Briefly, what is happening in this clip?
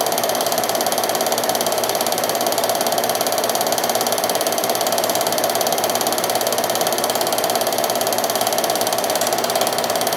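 Steady whir and light clatter of a home-movie film projector running, with an unchanging mechanical hum.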